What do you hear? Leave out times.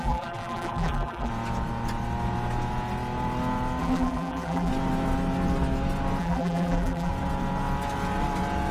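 Rally car engine heard from inside the cabin, working hard on a gravel stage: its pitch climbs under acceleration and drops back at each gear change, over and over.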